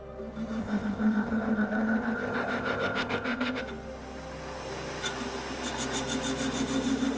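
WEISS WBL290F bench lathe running with its chuck spinning on a thread-cutting job, a steady motor and gear hum under a fast, even clatter. The clatter drops out about three and a half seconds in and returns about a second and a half later.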